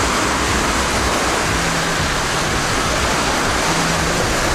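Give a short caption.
Small waves breaking and washing up on a sandy beach: a steady rushing surf.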